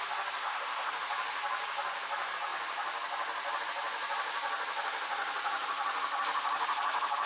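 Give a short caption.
HO scale model train running on the layout's track.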